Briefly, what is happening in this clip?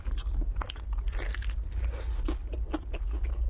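Close-up crunching bites and chewing of a crispy pan-fried stuffed flatbread: many short crackly crunches, over a steady low hum.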